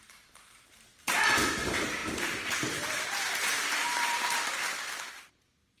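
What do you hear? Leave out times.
Two stacks of concrete slabs broken by hand strikes.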